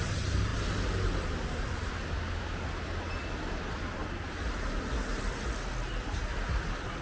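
City street traffic: a steady low rumble of cars driving past.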